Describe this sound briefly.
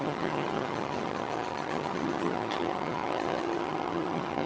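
Inside a JR East 209 series electric commuter train running into a station.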